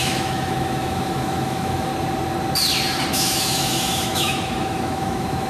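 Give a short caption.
PVC panel extrusion line machinery running with a steady hum. Three loud bursts of high hissing noise, each with a falling whine, break through it.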